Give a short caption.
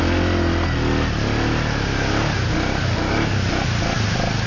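ATV engine revving hard as the quad plows through a deep mud rut, its pitch rising and falling again and again under load.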